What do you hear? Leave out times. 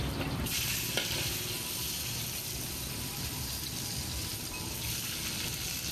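Shrimp sizzling in hot oil in a steel wok, stirred with metal utensils that click and scrape against the pan.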